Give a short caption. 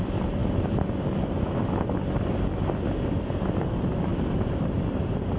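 Wind buffeting the microphone of a moving motorcycle, with the steady drone of its engine underneath at an even speed.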